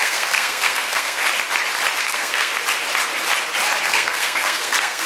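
Audience applauding, a steady sustained clapping of many hands.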